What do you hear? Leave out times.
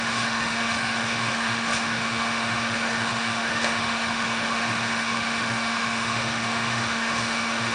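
Steady room hum and hiss.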